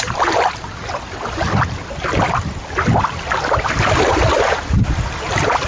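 Shallow water sloshing and splashing in irregular bursts as a small hand net is swept through it and lifted out.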